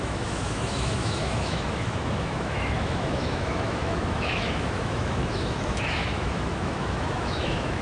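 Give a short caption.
Town-centre street ambience: a steady low rumble of distant traffic.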